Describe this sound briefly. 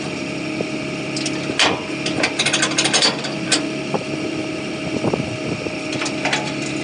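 Diesel pickup idling steadily, with sharp metallic clinks and clanks of hitch chains being handled at the gooseneck coupler.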